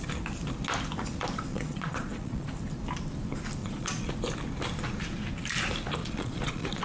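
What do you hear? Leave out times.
Close-miked chewing of chewy Korean spicy rice cakes (tteokbokki): wet mouth sounds with irregular sharp clicks and taps scattered through, over a steady low background hum.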